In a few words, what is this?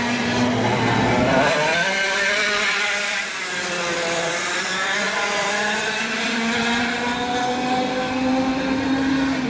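go-kart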